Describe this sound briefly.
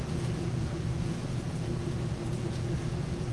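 Steady mechanical hum of commercial kitchen equipment running, a low drone with a steady higher tone over it.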